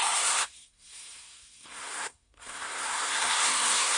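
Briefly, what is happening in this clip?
Florabest 40-volt battery chainsaw spinning up with a quick rising whine and cutting through wet, freshly felled branch wood.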